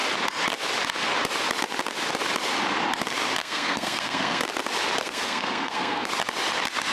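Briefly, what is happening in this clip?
Fireworks going off in a dense, unbroken barrage of bangs that never pauses.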